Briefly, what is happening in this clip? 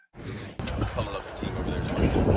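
A rooster crowing over a whooshing intro sting.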